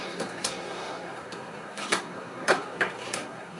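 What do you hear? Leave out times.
A 3.5-inch floppy disk being pushed into a Macintosh Quadra 700's floppy drive, making a series of sharp clicks and clacks.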